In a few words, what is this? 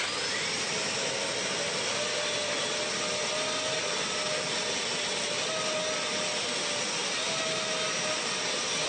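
vacuum cleaner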